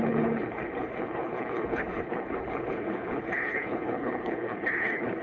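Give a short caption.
Emergency Alert System end-of-message data tones coming through a portable radio's speaker over AM static.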